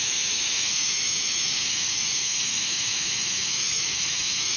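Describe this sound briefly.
Pressure-washer jet rinsing foam off a car's front grille and bumper.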